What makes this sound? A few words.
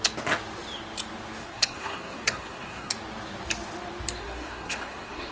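clicks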